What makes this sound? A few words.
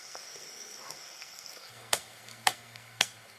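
chopping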